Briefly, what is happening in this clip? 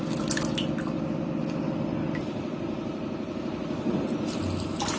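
Lemon juice dripping from a metal hand-press lemon squeezer into a steel bowl of juice, with a few small clicks, over a steady low hum.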